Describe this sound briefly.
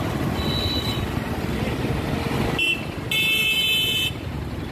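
Busy road traffic heard from a moving motorcycle.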